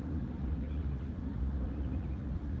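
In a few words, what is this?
ambience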